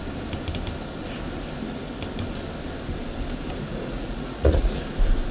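A few light, scattered clicks of a computer keyboard over quiet room tone, with a couple of soft thumps near the end.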